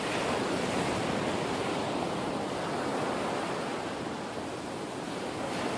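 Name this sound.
sea waves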